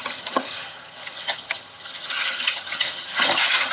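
Sheets of paper rustling and sliding on a desk as a fresh sheet is fetched and laid down, with a few light taps. The loudest rustle comes near the end.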